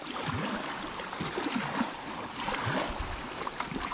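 Kayak paddle blades dipping and splashing as the paddler strokes, with the steady wash of water around the hull.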